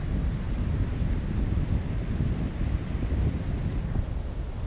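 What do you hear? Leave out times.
Steady rushing of a large waterfall, the river surging over its lip and plunging down the cliff.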